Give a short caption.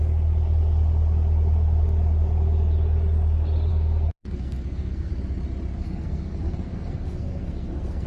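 A motor launch's engine running steadily with a deep low hum.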